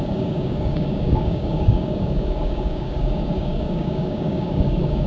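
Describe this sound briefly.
Steady low rumble and noise, with a few faint knocks and no clear voices or sounds of play. This is a defect in the recording's audio.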